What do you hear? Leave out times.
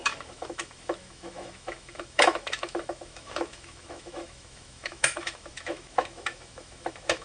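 Irregular small clicks, taps and scrapes of hands handling stripped wire leads and poking them into the slots of a plug-in power meter's outlet.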